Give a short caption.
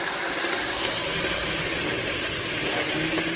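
Steady hiss from a pot of cabbage cooking over a portable gas stove.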